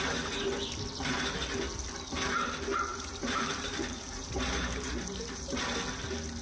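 Water splashing from a miniature hand pump worked by hand, gushing in pulses about once a second with the lever strokes.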